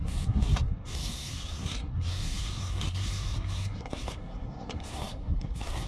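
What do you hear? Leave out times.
Aerosol spray paint can hissing: several short bursts.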